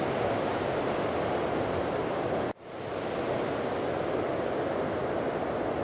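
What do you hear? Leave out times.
Ocean surf breaking steadily on a sandy beach, a continuous even wash of noise.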